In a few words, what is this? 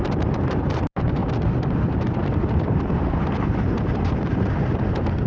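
wind noise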